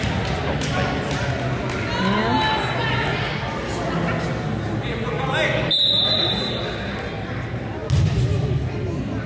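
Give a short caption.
Volleyball being played in an echoing gymnasium.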